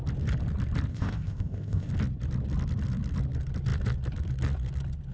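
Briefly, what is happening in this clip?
Bicycle jolting and rattling over rough cobblestones: a loud, constant low rumble with rapid, irregular clattering.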